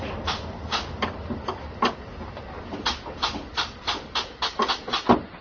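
Miniature railway carriage wheels clicking over the rail joints at low speed, a regular click about three times a second that stops about five and a half seconds in.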